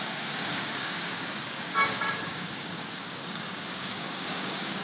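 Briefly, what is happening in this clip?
Heavy rain pouring steadily onto a flooded road, with motor traffic passing through the water.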